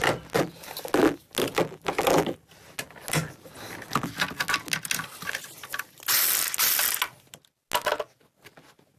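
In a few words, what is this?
cordless ratchet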